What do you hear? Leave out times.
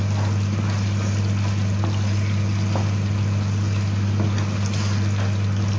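Mutton curry sizzling in oil in a nonstick wok as a wooden spatula stirs it, with scattered light scrapes and taps of the spatula on the pan. A steady low hum runs underneath.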